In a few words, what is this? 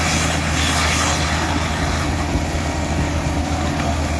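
tractor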